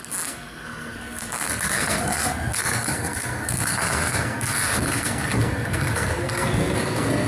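Electric train's pantograph arcing against the overhead wire as the train pulls away: a run of sharp crackling snaps, densest from about one and a half to five seconds in, which the uploader suspects comes from ice on the wire. The train's motor whine rises in pitch near the end.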